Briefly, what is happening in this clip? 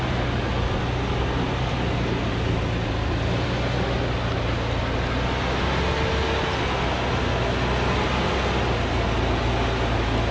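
Diesel engine of a Thaco Forland truck loaded with acacia logs, running hard under load as it climbs a muddy track close by. Its note rises and falls with the throttle.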